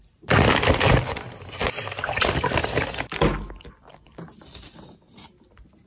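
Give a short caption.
A knife cutting and scraping through a whole coral grouper on a cutting board as it is filleted and skinned. The sound comes as separate scraping strokes with short pauses between them.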